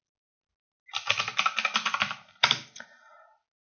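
Computer keyboard typing: a quick run of keystrokes starting about a second in, then a louder single keystroke followed by a couple more.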